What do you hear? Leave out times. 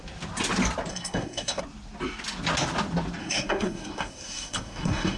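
Irregular clatter, knocks and rustling of tools and objects being handled and rummaged through.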